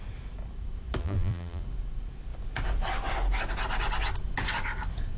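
Rubbing and scratching noises with a few sharp clicks, then a dense stretch of scratchy rapid clicking about two and a half to four and a half seconds in, over a low hum.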